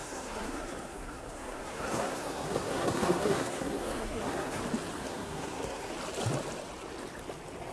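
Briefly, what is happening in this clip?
Small sea waves washing and splashing against the rocks at the water's edge, swelling and easing several times.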